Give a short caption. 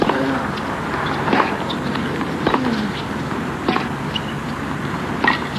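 Tennis ball struck back and forth in a baseline rally.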